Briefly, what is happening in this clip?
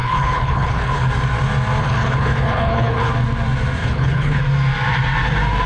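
Volvo 855 race car's inline five-cylinder engine, heard inside the cabin, running hard at racing speed, its pitch rising and falling with throttle and gear changes.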